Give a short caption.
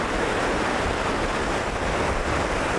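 Steady rush of whitewater rapids close by, the river running high.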